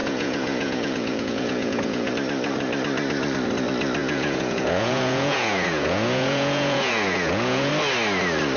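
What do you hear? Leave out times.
Two-stroke gas chainsaw running at high revs, cutting through wooden pallet boards.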